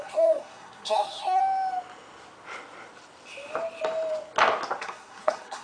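A toddler's short high-pitched vocal sounds, without words, early on and again around the middle, then a cluster of knocks and rustling about two-thirds of the way through, with one more knock near the end, as books are moved about on a plastic high-chair tray.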